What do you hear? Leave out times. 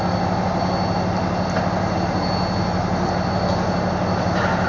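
Train noise.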